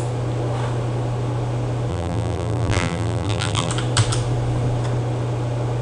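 Computer keyboard keystrokes: a short run of quick key taps about three to four and a half seconds in, as a command is typed, over a steady low hum.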